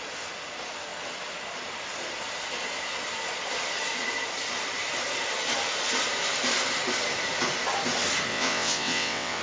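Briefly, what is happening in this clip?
LNER A3 steam locomotive Flying Scotsman rolling slowly past with steam hissing and knocks and clanks from its running gear, growing louder as it comes closer.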